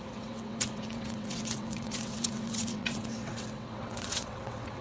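Thin plastic bag crinkling and rustling as a kitten bats at it with its paws: a run of short, irregular rustles and light taps. A faint steady low hum sits under the first few seconds.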